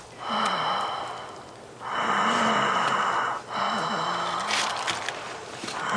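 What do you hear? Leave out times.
A person's laboured, wheezing breathing: several long, noisy breaths, each with a thin whistle in it and a low groan underneath.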